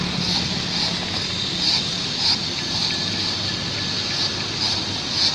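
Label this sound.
rake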